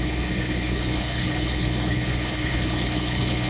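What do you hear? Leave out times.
Diamond-cut wheel lathe spinning an alloy Ford Raptor wheel while its cutting tool skims across the wheel face. The machine gives a steady low hum with several thin, higher whines, slowly growing louder.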